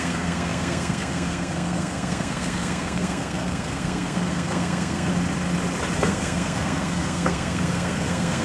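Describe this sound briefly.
Heavy diesel engine of a rice combine harvester running steadily at constant speed, an even drone with no change in pitch.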